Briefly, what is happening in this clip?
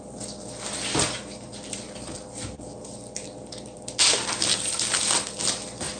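Rustling and crinkling with scattered knocks as a painting canvas is fetched and handled.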